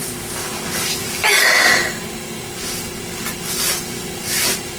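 A woman crying: a sharp gasping sob about one and a half seconds in, then a few softer shaky breaths.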